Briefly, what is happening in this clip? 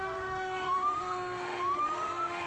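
Sirens from several fire trucks sounding together. Overlapping wails rise and fall with fast yelps among them, over a long tone that slowly drops in pitch.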